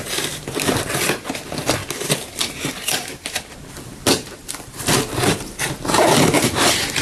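Scissors slitting packing tape along the seams of a cardboard box: a run of scratchy, crackling cuts and small taps. About six seconds in comes a louder burst of cardboard rustling as the flaps are worked open.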